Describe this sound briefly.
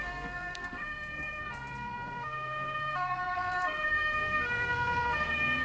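Dutch ambulance siren on an emergency run, stepping back and forth between a high and a low note, with the Mercedes ambulance's engine running underneath as it comes past.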